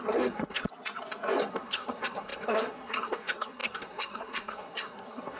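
Close-miked eating sounds: wet chewing and slurping with many small, quick mouth clicks as a sauce-soaked fried egg is bitten and chewed.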